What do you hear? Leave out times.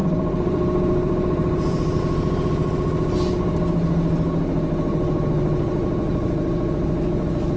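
JR 185 series electric train pulling out of a station, heard from inside the car.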